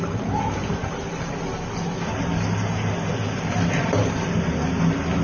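Urad dal vadas deep-frying in hot oil: a steady sizzle, with a single light tap about four seconds in.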